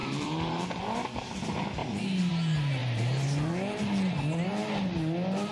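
Rally car engine revving through a hairpin: the engine pitch climbs and drops several times as the throttle is worked and gears are changed.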